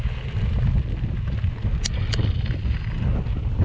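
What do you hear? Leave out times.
Mountain bike rolling along a dirt trail: a steady low rumble of wind on the handlebar-mounted camera's microphone and tyres on the bumpy ground.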